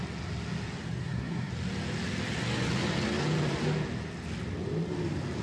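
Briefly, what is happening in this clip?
Several stock demolition derby cars' engines running and revving hard together, their pitch rising and falling as the cars push against each other in the pile-up.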